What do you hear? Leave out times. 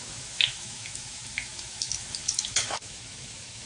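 Batter fritters frying in hot oil in a pan: a steady sizzle with frequent sharp crackles and pops.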